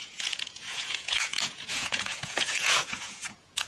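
Packaging of a wet dog food meal being handled: a cardboard sleeve and a plastic-sealed food tray crinkling and rustling in irregular bursts, with a few sharp clicks.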